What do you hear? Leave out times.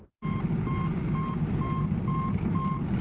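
Motor vehicle engine sounds running, cut off and restarted abruptly several times between clips.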